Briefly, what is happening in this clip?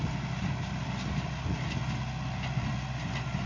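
Marshall 702 tractor's diesel engine running steadily as it pulls a small square baler through the hay, with faint repeated clatter from the baler working.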